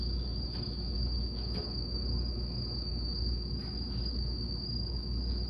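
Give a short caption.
Crickets chirring: a steady, unbroken high-pitched trill over a low hum.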